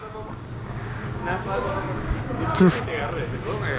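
Men's voices calling out during play, several at once and mostly distant, with one short shout of "two" near the end, over a steady low hum.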